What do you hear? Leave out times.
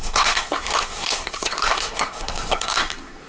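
A packaging bag being crinkled and folded shut by hand.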